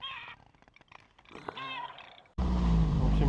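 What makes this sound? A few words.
engine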